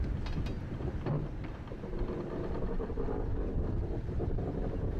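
Vulcan Foundry 0-4-0 diesel shunting locomotive running at low power as it moves its coaches slowly into the shed. A few sharp clanks of wheels and couplings come in the first second. The engine note steadies and grows a little louder about two seconds in.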